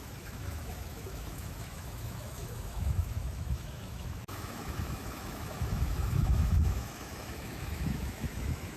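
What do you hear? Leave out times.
Running water, a steady splashing trickle such as a garden fountain or stream.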